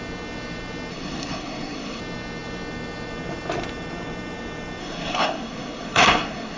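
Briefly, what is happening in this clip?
A skillet handled on a glass-top electric stove: a few faint clicks.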